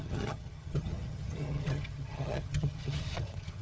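Knocks and rustling of someone climbing into and settling in a John Deere 4440 tractor cab: a few sharp knocks against the cab's steps, door and frame, over a steady low hum.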